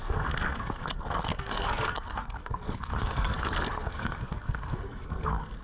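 Lake water splashing and gurgling around a towed tube and a camera held at the water's surface, over a low rumble.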